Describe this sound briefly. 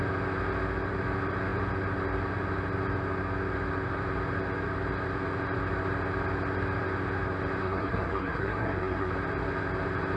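Motor and propellers of a small remote-controlled aircraft running at a steady whine, heard from its onboard camera.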